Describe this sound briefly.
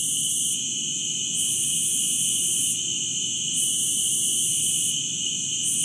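Male cicadas singing.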